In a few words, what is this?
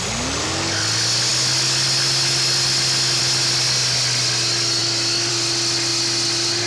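car engine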